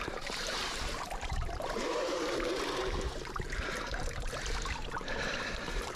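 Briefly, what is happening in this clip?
River water splashing and gurgling against the fine mesh of a whitebait net.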